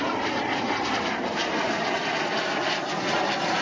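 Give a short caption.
PZL-Mielec TS-11 Iskra jet trainer's single turbojet engine heard in flight overhead: a continuous jet noise whose tone slowly sweeps up and down as the aircraft moves across the sky.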